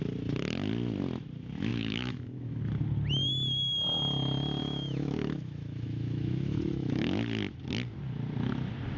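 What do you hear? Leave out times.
Sidecarcross racing outfits' motorcycle engines revving up and down as they race past.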